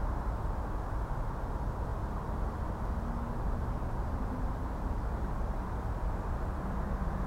Saltwell Allotments, Gateshead, UK - Geese, Train
Recording on path between Saltwell Cemetery and Saltwell Allotments. Facing West and Team Valley Trading Estate. A1 in distance and East Coast Mainline near-by. Two formations of Geese, possibly Canadian Geese fly over. Recording includes sound of train travelling South on East Coast Mainline. Also sound of dog whining. Recorded on Sony PCM-M10.